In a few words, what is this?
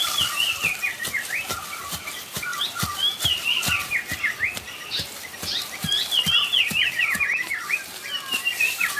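bird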